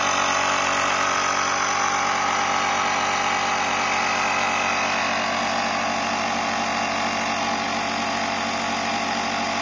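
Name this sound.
air compressor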